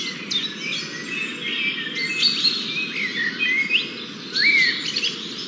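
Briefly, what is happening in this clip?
A chorus of many small birds chirping and calling at once, with short, quick, high chirps overlapping throughout over a faint low background hiss.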